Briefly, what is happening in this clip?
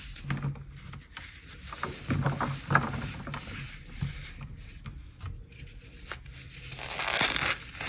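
Hands crushing and crumbling dried balls of reformed floral foam into gritty crumbs.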